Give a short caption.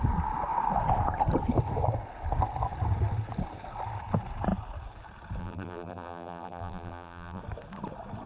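Sea water heard from a camera held underwater: a muffled, low gurgling rumble of moving water.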